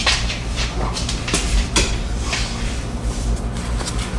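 Plastic black pepper shaker shaken over raw duck breasts: a handful of short, sharp shakes spread over a few seconds, with pepper pattering onto the meat, over a steady low hum.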